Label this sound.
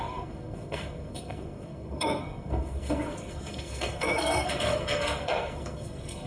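dishes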